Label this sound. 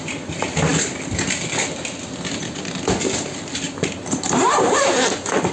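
zipper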